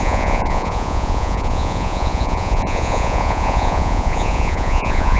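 Steady outdoor noise with a low wind rumble on the microphone. Near the end a faint whine rises, from a small electric RC car's motor.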